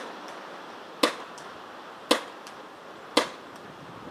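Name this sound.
paintball pistol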